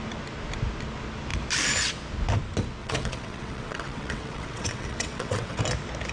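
Clicks and knocks of hand tools and small metal parts on a steel workbench as a circuit board is taken apart, with a short hiss about one and a half seconds in.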